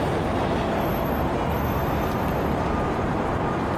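Steady city road-traffic noise: a continuous wash of passing cars and heavier vehicles.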